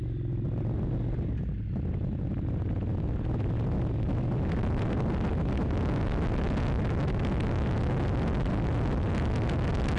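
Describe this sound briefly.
Honda NC700's parallel-twin engine running as the motorcycle rides at speed, with heavy wind buffeting on the microphone.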